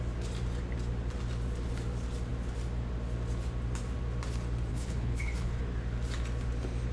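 Trading cards being slid and flipped one by one in the hands, making faint light clicks and rustles, over a steady low hum.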